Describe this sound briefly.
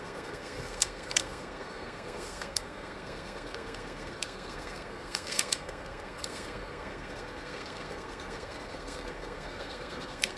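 Soft scratching and scattered light clicks of a water brush picking up watercolour from a pan palette and stroking it across paper, over a steady faint background hum.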